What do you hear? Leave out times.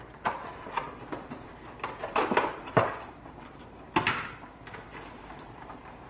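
Stainless steel cooking pot and lid clanking and clinking.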